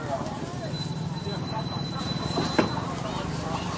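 People talking in the background over the steady low noise of a gas burner under a wide wok where an egg is frying. One sharp click comes about three-quarters of the way through.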